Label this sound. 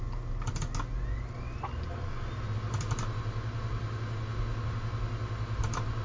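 computer mouse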